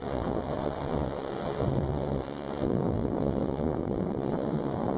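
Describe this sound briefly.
Wind rushing over the microphone of a camera carried by a skier moving downhill: a steady, loud rushing noise with only brief dips.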